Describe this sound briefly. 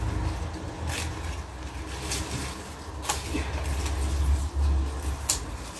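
Scissors snipping Swiss chard stalks: scattered sharp clicks of the blades closing.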